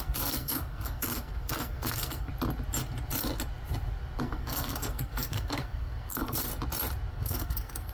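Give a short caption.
Thin gold-tone metal rings clinking and jingling as they are picked up and gathered in the hand and set down on a tabletop: many small, light clicks at an uneven pace.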